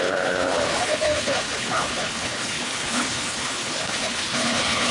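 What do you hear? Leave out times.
People talking quietly and off and on over a steady hiss.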